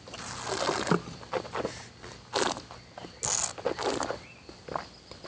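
Red wine being tasted: slurped through the lips and swished around the mouth, heard as an irregular series of short hissing, sloshing slurps.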